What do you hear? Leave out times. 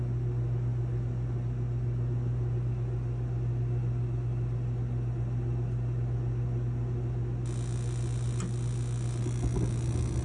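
Mr. Heater Big Maxx MHU50 gas unit heater starting its ignition cycle.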